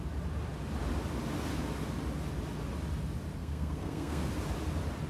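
Wind blowing across the microphone over the steady rush of sea water past a moving ferry, swelling a little twice.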